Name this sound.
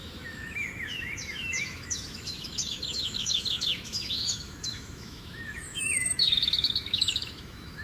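birdsong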